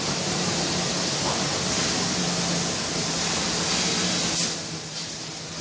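Steady rushing noise of woodworking machinery with a low hum, typical of a CNC panel machine's dust extraction running. A sharp click comes about four seconds in, and the noise drops for about a second after it.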